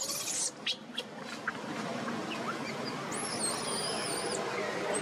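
Newborn macaque squeaking: a few short, very high squeaks in the first second, then one longer high squeal that rises, holds and drops away about halfway through, over a steady background murmur.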